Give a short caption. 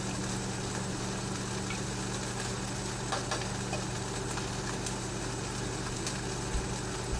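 Steady low hum of a running microwave oven.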